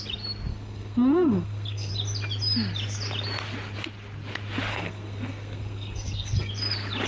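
Small songbirds chirping in short bursts. About a second in comes a brief hummed "mmm" that falls in pitch, from someone chewing food; it is the loudest sound. Three sharp clicks come near the middle, over a steady low hum.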